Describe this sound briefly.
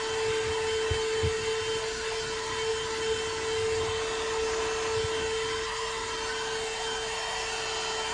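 Handheld Hoto car vacuum cleaner running steadily, a constant motor whine over rushing air, as its nozzle is worked over a carpeted car floor mat. A few soft knocks come from the nozzle bumping the mat.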